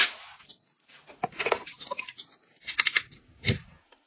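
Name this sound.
household gadgets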